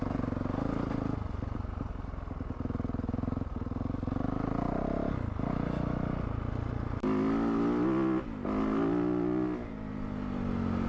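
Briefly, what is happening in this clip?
A 2022 Yamaha YZ450F's four-stroke single-cylinder engine running under constant throttle changes while the dirt bike is ridden, its revs rising and falling.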